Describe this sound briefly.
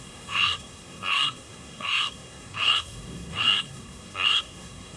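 A tree frog calling.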